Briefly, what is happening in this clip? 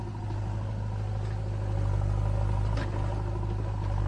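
Car engine running steadily.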